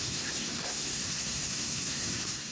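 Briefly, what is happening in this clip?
Canister gas camping stove burning steadily under a small pan, with light clicks and taps of handling.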